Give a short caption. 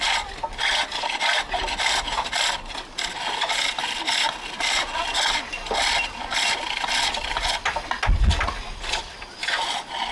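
Hook tool cutting a green-wood bowl on a pole lathe: a continuous, rhythmic scraping of tool on wood as the work spins back and forth under the cord.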